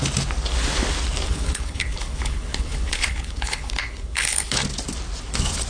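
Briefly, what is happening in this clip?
Small metal clicks and clinks of a vintage Wahl barber clipper's blades and screws being handled and fitted onto its head.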